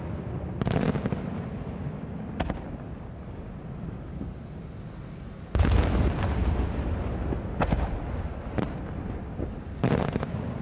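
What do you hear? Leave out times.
Aerial firework shells bursting one after another.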